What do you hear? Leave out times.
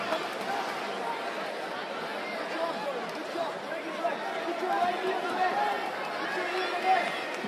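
Crowd chatter in a large sports hall: many overlapping voices at a fairly steady level, with no single speaker standing out.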